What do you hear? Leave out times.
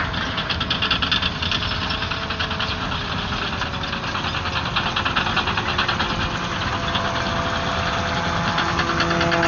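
Electric motor and propeller of a radio-controlled autogyro flying overhead: a buzzing whine whose pitch slowly drifts up and down as the throttle changes.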